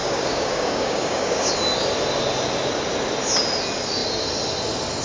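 Dark ambient soundscape: a steady, hissing wash of noise, with a short high falling tone that comes back about every two seconds, four times.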